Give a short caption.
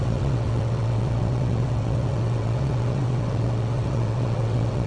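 Cessna P210N's six-cylinder turbocharged Continental engine and propeller droning steadily in cruise at 2500 RPM, heard from inside the cabin as a loud, constant low drone.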